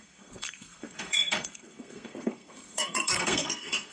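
Crockery and cutlery clinking: dishes being handled and a spoon knocking against a bowl. There is a cluster of clinks about a second in and a busier run of clinks and knocks around three seconds in.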